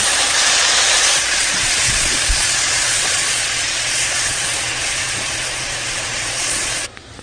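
Gravy base of beef pan drippings and flour sizzling in a hot skillet as it is stirred and browned. The sizzle eases a little after about a second and a half, fades slowly, and cuts off suddenly near the end.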